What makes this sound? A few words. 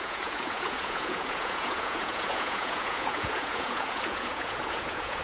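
running water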